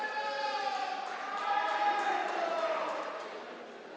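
A person's voice with long drawn-out syllables, echoing in a large hall, fading out near the end.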